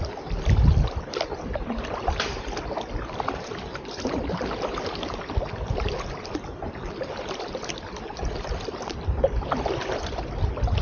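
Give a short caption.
Kayak paddle strokes, with water splashing and dripping off the paddle blades in scattered ticks.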